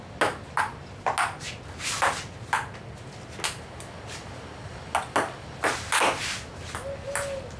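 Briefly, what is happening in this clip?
Table-tennis rally: a ping-pong ball clicking back and forth on the table and paddles in an irregular run of sharp ticks.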